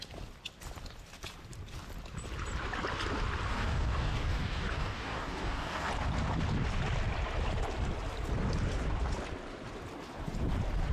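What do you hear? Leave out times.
Wind buffeting an action camera's microphone in gusts over the rush of a shallow river running over rocks.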